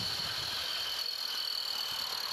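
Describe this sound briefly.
Garden-scale live-steam model locomotives running trains on the track, heard as a steady hiss with high, thin tones that drift in pitch.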